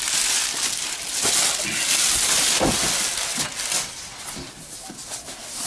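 Plastic wrapping and the fabric backpack of a packed inflatable stand-up paddle board rustling as it is handled, with a single thump about three seconds in.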